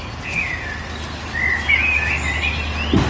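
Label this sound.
birds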